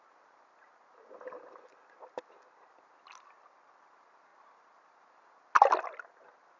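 Water sloshing and gurgling in a small pool, heard muffled through a camera held at and under the surface, with a short sharp knock about two seconds in and a loud splash near the end as the camera plunges back under the water.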